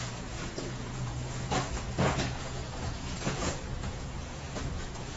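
Light taps and soft knocks as sealed cardboard hobby boxes of trading cards are picked up and stacked on a counter, about six over a few seconds, over a faint low hum.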